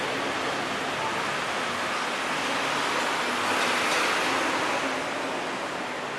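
A steady rushing noise with no distinct events, swelling slightly about four seconds in.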